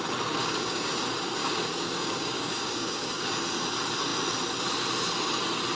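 Hand-held propane torch burning with a steady hiss, its flame held on magnesium turnings in a block of dry ice to ignite them.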